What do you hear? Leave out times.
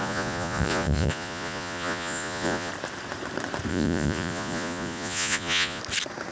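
Heavy rain falling steadily, some of it on a plastic tarp, with scattered drop hits and knocks.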